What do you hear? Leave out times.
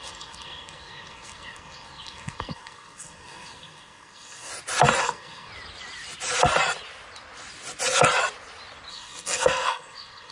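A cleaver crunching through a toasted bun with a run of crackling cuts.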